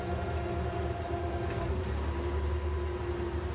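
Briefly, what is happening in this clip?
Volvo Olympian double-decker bus with a Cummins engine and ZF gearbox running under way, heard from inside the passenger saloon: a steady low engine drone with a steady whine over it.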